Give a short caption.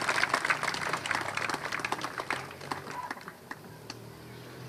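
Audience applause made of many hands clapping.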